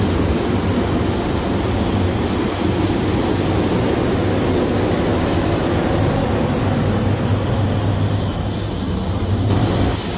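Large rooftop axial ventilation fans (Rosenberg) running: a loud, steady rush of air with a constant low hum.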